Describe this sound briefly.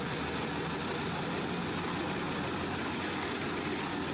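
Komatsu D85E-SS crawler bulldozer working: its diesel engine running steadily with the steel tracks clattering as it pushes broken rock.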